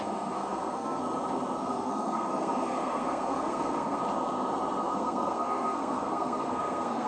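A steady, dense rumbling noise drone with nothing above the midrange, unchanging throughout.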